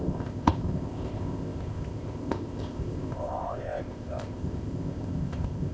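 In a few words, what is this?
tennis ball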